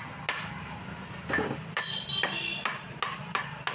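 Metal pipe knocked repeatedly into the stainless-steel casing of a submersible pump motor to drive out its inner parts: about a dozen sharp metallic knocks at an uneven pace, each with a brief ring, over a steady low hum.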